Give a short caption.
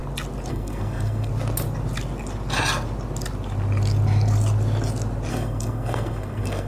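Spoons and forks clinking and scraping on plates and bowls, with chewing.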